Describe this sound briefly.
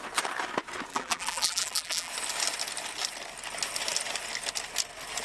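Dry penne pasta rattling out of a cardboard box and dropping into a pot of boiling water, a long run of small rapid clicks over a steady hiss.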